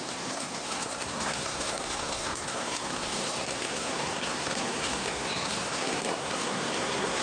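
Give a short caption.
Steady sizzling hiss of hot oil in a street-stall deep fryer.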